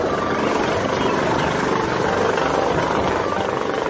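Large helicopter hovering just above a helipad, its rotor and engines running steadily with a thin high whine over the rotor noise.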